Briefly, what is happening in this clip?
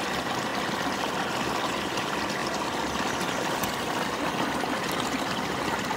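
Shallow, rocky mountain stream flowing and trickling over stones, a steady, even rush of water.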